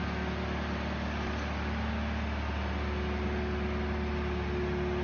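Steady machine hum with a strong low drone and a faint held tone that joins about three seconds in.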